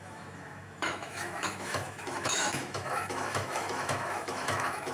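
Steel spoon scraping and clinking against a metal kadai while stirring grated coconut into sugar syrup, starting about a second in, with one louder knock about a second and a half later.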